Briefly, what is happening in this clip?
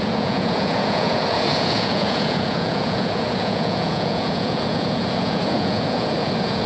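Passenger train running steadily at speed, its even rumble and wheel noise heard from inside the coach.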